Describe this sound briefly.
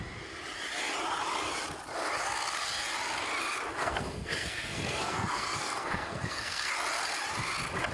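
Brushless electric RC cars driven hard on a gritty concrete pump track: motor whine and tyres scrabbling on the grit and dust. The sound swells and drops repeatedly as the cars are throttled through the dips.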